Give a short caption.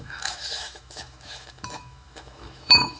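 Utensil clinking and scraping against a ceramic noodle bowl in scattered strikes.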